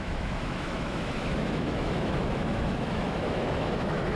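Ocean surf washing onto a beach, swelling louder about one and a half seconds in, with wind buffeting the microphone.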